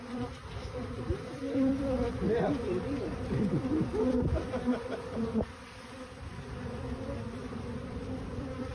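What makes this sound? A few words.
honey bee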